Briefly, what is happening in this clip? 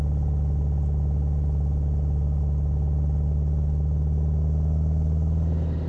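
A 1999 Jeep Cherokee XJ's 2.5-litre turbo-diesel four-cylinder engine pulls steadily under load through deep snow, loud and close.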